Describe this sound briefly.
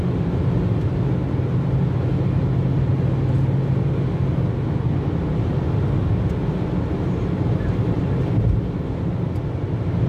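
Steady road and engine noise heard inside a car cruising at motorway speed: a constant low drone.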